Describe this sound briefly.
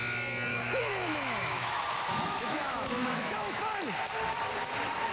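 Gym crowd noise with sneakers squeaking on the hardwood court and a basketball bouncing.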